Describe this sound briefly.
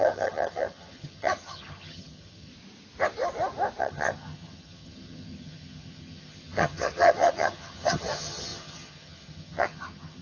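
A dog barking, off and on.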